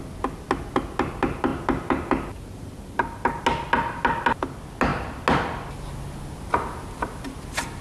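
Bench chisel being tapped down into oak to square the rounded end of a routed slot: quick runs of sharp knocks, about four a second, then two heavier strikes and a few scattered knocks as the cut is pared.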